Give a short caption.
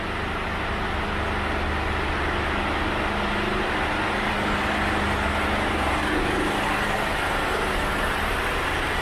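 Mercedes Actros 2545 tractor unit's 450 bhp diesel engine idling steadily.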